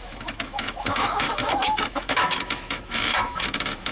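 Chickens giving a soft call amid a run of light taps and clicks, with two sharper clicks about two and a half and three and a half seconds in.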